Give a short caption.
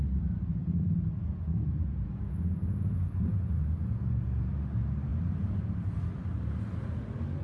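Street traffic.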